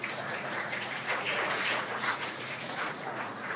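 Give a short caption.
A crowd applauding, the clapping slowly dying down, in celebration of the confirmed Dragon separation.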